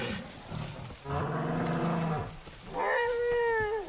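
Film sound-design calls of a herd of ceratopsian dinosaurs: a low, lowing bellow lasting about a second, then a higher, drawn-out call near the end.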